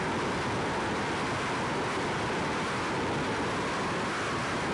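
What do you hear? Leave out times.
Loud, steady rush of freefall wind blasting over a skydiver's camera microphone, an even noise that holds throughout.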